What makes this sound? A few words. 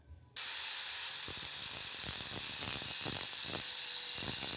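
angle grinder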